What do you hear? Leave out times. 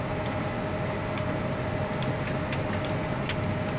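John Deere tractor running steadily while pulling a loaded grain cart, heard from inside the cab: a low drone with a held whine and scattered light clicks and rattles.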